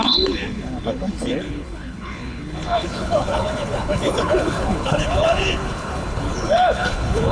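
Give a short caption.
Footballers shouting to each other on the pitch.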